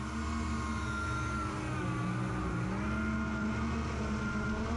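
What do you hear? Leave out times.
Electric motors of a large RC hovercraft running. The lift fan gives a steady hum, while the two thrust motors with 11x10 Master Airscrew propellers whine, rising and falling in pitch over and over as the throttle is worked.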